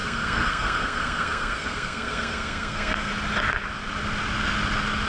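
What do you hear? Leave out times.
Jet ski engine running at a steady cruise with a constant low hum, over the rush of water against the hull.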